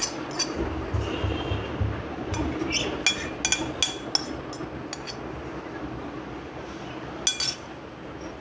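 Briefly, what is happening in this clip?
Metal spoon scraping jelly cubes off a china plate and tapping against the plate and a glass bowl: irregular light clinks, sometimes in quick little runs.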